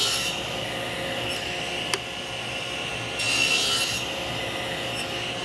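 SawStop table saw running, cutting a quarter-inch-deep dado partway through a walnut board in two passes. The blade bites into the wood at the start and again about three and a half seconds in, with a single sharp click between the passes.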